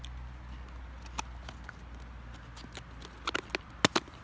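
Low steady rumble of distant road traffic, with scattered sharp clicks and taps from a clear plastic cup and spoon being handled, the loudest few coming close together near the end.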